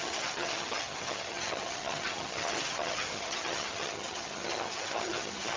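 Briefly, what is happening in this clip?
Loaded freight boxcars rolling steadily past at close range, their wheels clattering over the rail joints in a continuous run of clicks.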